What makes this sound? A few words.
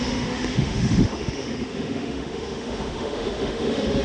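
motorcycles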